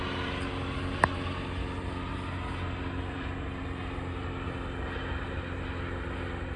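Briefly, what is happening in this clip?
Engine of a CARF Rookie radio-controlled model jet running steadily, heard as a continuous drone.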